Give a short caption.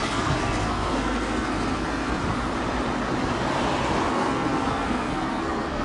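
Road traffic passing close by: cars and a small truck driving past.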